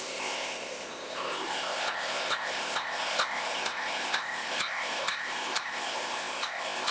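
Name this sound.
hammer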